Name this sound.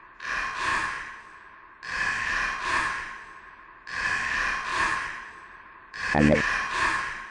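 voice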